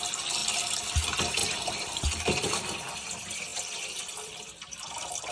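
Water pouring from a plastic gallon jug through the filler opening into a hydroponic garden's reservoir, splashing steadily and growing quieter toward the end. Two low thumps come a little over a second apart.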